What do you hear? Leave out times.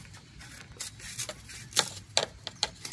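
A large knife splitting and shaving thin bamboo strips by hand.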